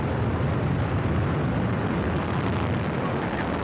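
Soyuz booster's first stage, four strap-on boosters and the core engine, firing at full thrust in ascent: a steady, deep rumble.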